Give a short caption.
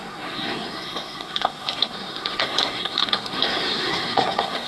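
Screwdriver working the screws of a DVD drive's sheet-metal cover loose: scattered light metal ticks and scrapes.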